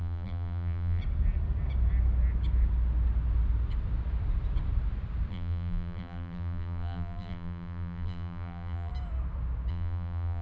Düsseldorf, Hofgarten, Weg am See
Mittags auf dem Seeweg nahe der stark befahrenen Verkehrswege - Schritte auf Kies, vereinzelte Rufe des Seegefieders, stimmen von passanten
soundmap nrw: social ambiences/ listen to the people - in & outdoor nearfield recordings
21 August